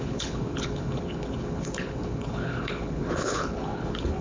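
Close-up eating sounds: quiet chewing of crab meat, with a few sharp clicks and a short crackle about three and a half seconds in as crab-leg shell is picked apart by hand.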